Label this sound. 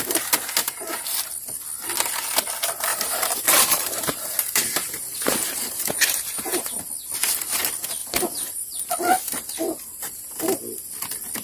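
bamboo strips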